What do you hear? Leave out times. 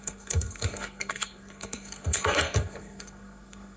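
Snap-off utility knife blade shaving and chipping a dry bar of white soap: crisp, crackly scraping strokes in short runs with brief pauses between, as the dry soap crumbles off. A faint steady hum lies underneath.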